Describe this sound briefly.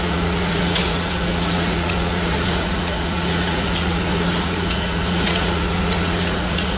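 Surface grinder running: a steady motor hum under the hiss of the grinding wheel as the table carries the clamped block back and forth beneath it. This is a spark-out pass: the wheel is barely cutting, throwing only a few sparks, a sign that the surface is nearly finished flat.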